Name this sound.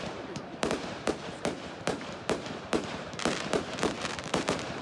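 fireworks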